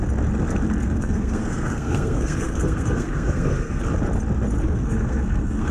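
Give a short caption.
Steady rumble and wind noise of a fat-tire bike rolling downhill over packed snow, picked up by a camera mounted on the bike.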